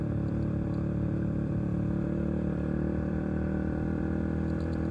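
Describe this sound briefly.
Suzuki scooter engine running while riding.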